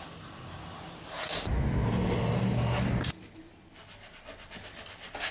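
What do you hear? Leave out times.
Leather being slid and handled on the work board.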